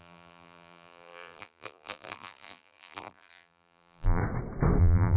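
A thin plastic mask cracking and snapping under a car tyre: a quick run of about ten sharp cracks. About four seconds in, a much louder stretch of dense crunching with heavy thumps starts abruptly.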